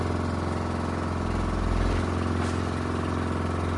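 Outrigger boat's engine running steadily under way, a low, even hum.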